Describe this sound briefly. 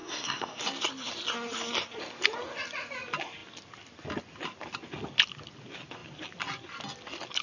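Close-up eating sounds of a person chewing mouthfuls of rice and greens eaten by hand: steady chewing with frequent sharp mouth clicks and smacks, and some crunchy bites.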